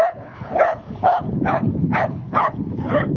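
A small dog, a dachshund, barking about eight times in quick succession, roughly two sharp yaps a second.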